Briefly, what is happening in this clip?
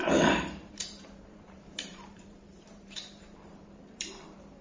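A person chewing a spicy sweet-lime mash with her mouth close to the microphone.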